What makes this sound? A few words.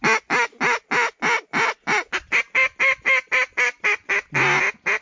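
duck call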